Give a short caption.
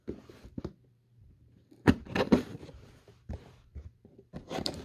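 A cardboard toy box being handled and turned over in the hands.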